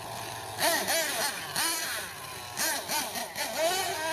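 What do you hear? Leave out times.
Nitro RC monster truck engine, a Team Associated MGT 8.0, revving up and down in repeated bursts of throttle.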